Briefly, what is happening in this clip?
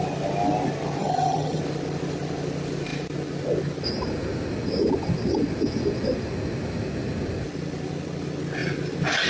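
A saw cutting through the metal exhaust pipe under a car to take off its catalytic converter.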